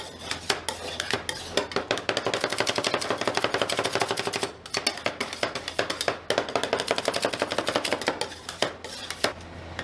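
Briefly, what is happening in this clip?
Metal spatulas tapping, chopping and scraping on a steel ice-cream cold plate as a candy bar is chopped into the cream.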